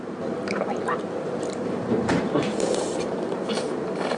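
Close-up eating sounds: chewing with scattered small clicks and taps over a faint steady hum.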